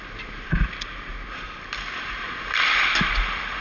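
Ice-hockey player's gear on the players' bench: a single dull knock a little under a second in, then a short scraping rustle around three seconds in, over quiet ice-rink background.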